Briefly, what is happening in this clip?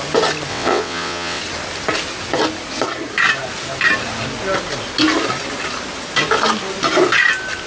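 A metal ladle scraping and clinking irregularly against a metal pot as it stirs thick beef masala. Underneath is a steady sizzle as the masala cooks down toward dry.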